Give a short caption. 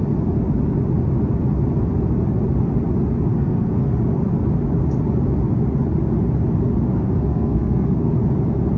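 Steady cabin noise inside an Airbus A330 airliner: a constant low rumble of engines and airflow, with a few faint clicks.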